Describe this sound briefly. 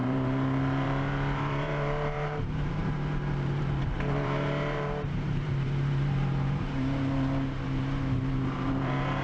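Race car engine heard from inside the cabin on track at speed. Its pitch climbs under throttle and drops back several times.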